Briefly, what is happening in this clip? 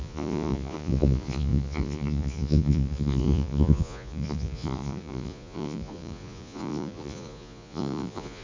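Tabby cat purring as it is stroked, the purr swelling and fading with each breath in an even rhythm.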